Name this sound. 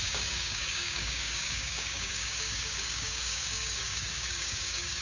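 sizzling pan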